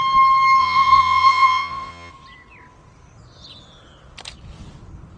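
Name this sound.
train horn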